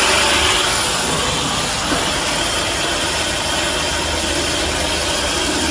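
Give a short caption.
A 300L stainless steel vacuum mixing tank running, its motor humming steadily while the stirrer churns liquid in the pot.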